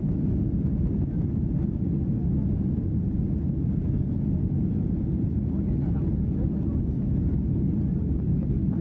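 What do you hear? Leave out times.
Steady low cabin roar of a Boeing 767-300ER airliner descending on approach with its flaps extended.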